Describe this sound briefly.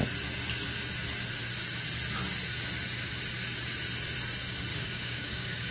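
Steady rush of running water, as from a tap or shower, in a small tiled room.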